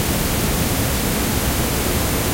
211005 PanormosBeach RoomtoneMorning F
Room sound of a hotel room on a quiet morning at Panormos Beach on the Greek island of Mykonos. The refrigerator and water system can be heard, as well as occasional activity of people outside as well as the seashore in the background.
These are the FRONT channels of a 4ch surround recording.
Recording conducted with a Zoom H2n.